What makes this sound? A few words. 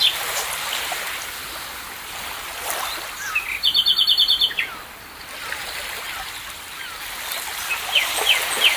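birds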